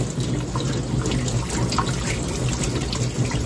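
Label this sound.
tap water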